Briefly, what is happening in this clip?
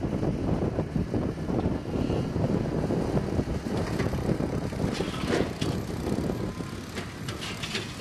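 Skid-steer loader engine running as it tows a pickup truck by cable off a steel recovery rig.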